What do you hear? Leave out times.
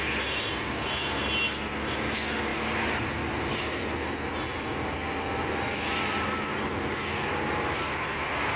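Car engine and tyre noise heard from inside a moving car in city traffic, steady throughout.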